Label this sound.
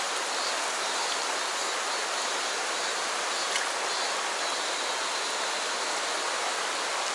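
stream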